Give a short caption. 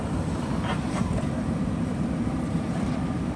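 JCB 3DX backhoe loader's diesel engine running steadily under digging load as the backhoe bucket works through wet mud and gravel, with occasional short clanks and scrapes from the bucket and arm.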